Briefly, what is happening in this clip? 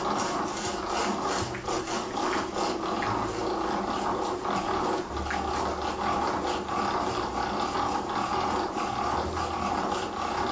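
Millers Falls No. 12 breast drill being hand-cranked, its gears whirring steadily as an 11/16-inch square-shank twist drill bores through pine.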